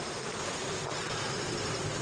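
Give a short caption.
Insects calling in a steady, high, finely pulsed trill, with a few sharp clicks scattered through.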